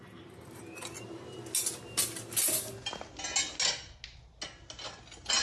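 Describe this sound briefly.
Steel lifting tongs and a red-hot crucible clinking and clanking as the crucible is set down on firebricks.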